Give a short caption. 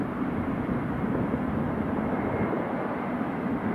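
Airbus A321 airliner's jet engines running with steady jet noise and a faint high whine.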